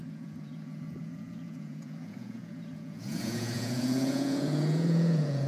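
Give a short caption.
1992 Lexus SC400's 4.0-litre V8 idling steadily.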